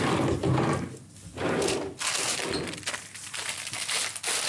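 Irregular rustling and light knocks of goods being handled at a bakery counter, in a small shop room.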